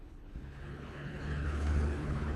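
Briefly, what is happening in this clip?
A motor vehicle driving past.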